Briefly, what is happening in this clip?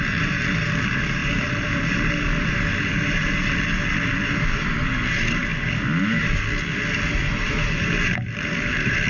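Four-stroke 250 cc single-cylinder motocross bike engine, a KTM SX-F 250, running hard under race throttle with wind noise.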